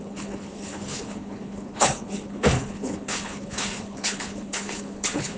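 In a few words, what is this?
kitchen utensils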